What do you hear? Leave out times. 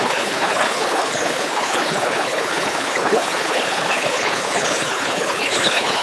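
Running water of a stream, a steady rushing.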